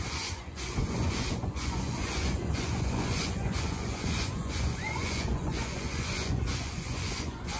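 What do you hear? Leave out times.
Tagada fairground ride running, its pneumatic rams hissing out compressed air in rapid repeated bursts as they kick the spinning bowl up and down.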